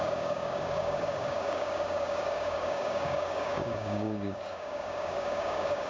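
Steady whir of a fan running on an Everlast PowerTIG 210 EXT inverter TIG welder, switched on and idling while its amperage knob is turned. A short hum-like voice sound comes in about three and a half seconds in.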